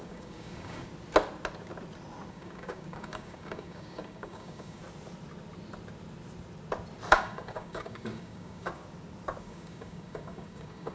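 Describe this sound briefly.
Hard plastic parts of a 1986 LJN Mutant Fistpounder toy clicking and tapping against each other as a console's two tabs are worked into their slots. There are scattered sharp clicks, a dozen or so at uneven intervals, over a faint room hum.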